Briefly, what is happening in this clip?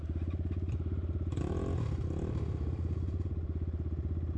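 Enduro dirt bike engine running close by, its revs rising and falling again and again as the bike crawls over fallen logs in low gear.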